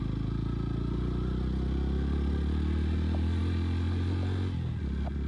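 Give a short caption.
Motorcycle engine running under way.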